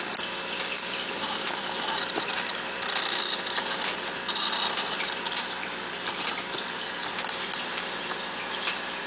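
Steady room noise with a faint hum, a few soft clicks and some brief hissy patches.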